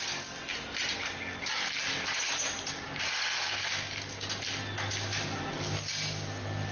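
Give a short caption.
Steel lifting chains rattling and clinking against each other and the engine and gearbox as they are handled, in several short bursts.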